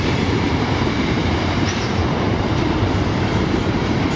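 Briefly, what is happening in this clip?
Freight train of flat wagons loaded with steel coils rolling past at close range: a loud, steady noise of steel wheels running on the rails.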